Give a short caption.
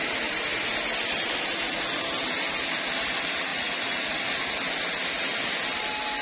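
Log band saw running steadily as its blade rips lengthwise through an old teak log on the sawmill carriage.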